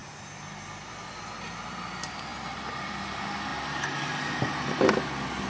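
A steady engine drone that slowly swells over several seconds, with a few light metallic clicks and one sharper knock about four and a half seconds in as a hex key works the bandsaw's lower blade guide.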